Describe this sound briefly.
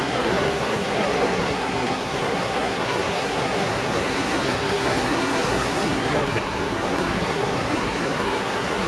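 Steady loud rush of a muddy river in flood, swollen by typhoon rain.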